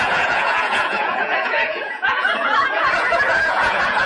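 Loud, continuous laughter that dips briefly about two seconds in and then carries on.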